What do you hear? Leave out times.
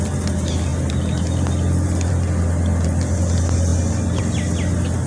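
Steady low hum of distant road traffic.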